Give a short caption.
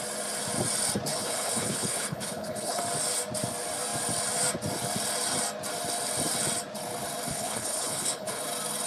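Wood being scraped continuously by a tool, over the steady hum of a running woodworking machine, with many brief breaks.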